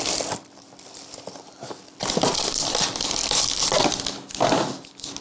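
Foil trading-card pack crinkling and being torn open, in irregular crackly rustles that begin about two seconds in after a short stretch of near silence.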